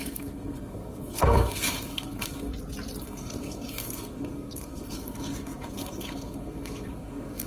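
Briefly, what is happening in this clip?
Custard of scalded milk and eggs poured from a pot over bread cubes in a glass baking dish: faint trickling and splashing.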